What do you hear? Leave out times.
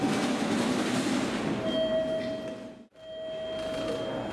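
Steady rushing rumble of a train running through the station.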